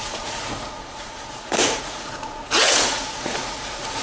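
The front closure of an olive-drab M69-style (3/4 collar) flak vest being undone as the vest is taken off. There is a sharp snap nearly two seconds in, then a short zipping rasp about a second later.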